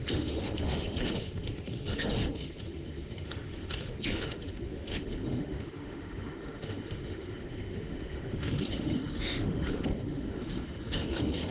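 Bicycle riding over cracked asphalt: a steady rumble of wind on the microphone and tyre noise, with short clicks and rattles from the bike every few seconds as it rolls over the cracks.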